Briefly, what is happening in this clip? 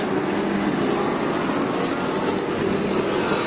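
Engines of Pro Truck race trucks running at speed around a short oval track, with the pitch rising and falling as trucks go by.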